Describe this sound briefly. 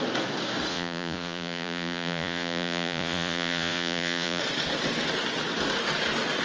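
Hornby Dublo 2-6-4 tank locomotive running steadily on three-rail track.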